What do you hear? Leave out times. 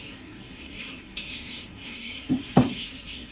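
Slivered nuts sliding off a metal tray and being scattered by hand over crumbly halwa: a light, dry, repeated rustle with clinks of the metal tray.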